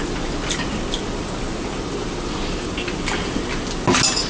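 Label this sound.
fork on plate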